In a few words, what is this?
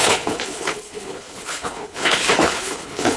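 handling noise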